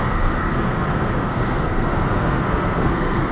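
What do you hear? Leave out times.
Steady road and engine noise inside a car cabin cruising at about 60 mph on a highway.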